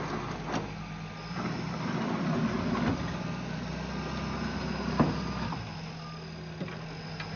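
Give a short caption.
Heavy diesel work-truck engine running steadily.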